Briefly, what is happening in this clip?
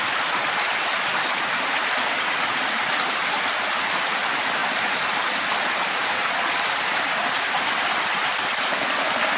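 Steady rainfall: an even hiss of rain with a few louder single drops ticking here and there.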